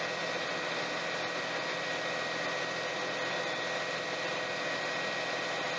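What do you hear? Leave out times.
Vögele Super 1800 asphalt paver running steadily, heard close up from its operator's platform: constant engine noise with a steady high whine over it.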